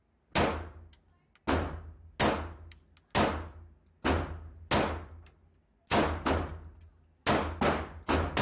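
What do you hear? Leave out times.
FN 509 9mm pistol fired repeatedly, about forty shots. Some come singly and some in quick pairs and strings, each shot echoing off the walls of an indoor range.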